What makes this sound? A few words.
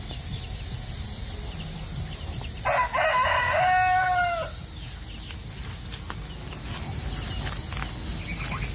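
rooster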